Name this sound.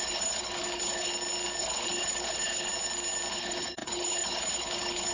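alarm clock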